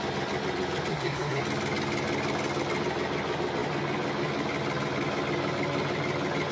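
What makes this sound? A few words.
engine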